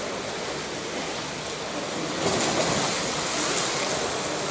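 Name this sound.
splashing water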